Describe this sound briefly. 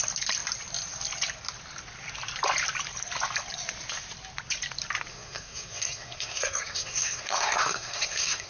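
Hands digging in waterlogged mangrove mud and shallow water, making irregular sloshing, small splashes and wet squelches and clicks.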